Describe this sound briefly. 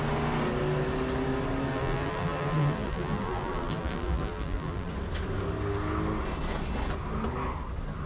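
BMW 120d race car's four-cylinder turbodiesel engine heard from inside the cabin at racing speed. The engine note rises repeatedly under acceleration and drops at gear changes and braking.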